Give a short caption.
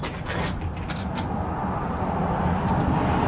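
Scattered light knocks and clicks of a leather rifle scabbard being fitted and bolted against a motorcycle's front fork.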